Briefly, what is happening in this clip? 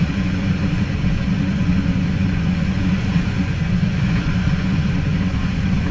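Ikarus C42B ultralight's piston engine and propeller running steadily, heard close on board during a crosswind landing.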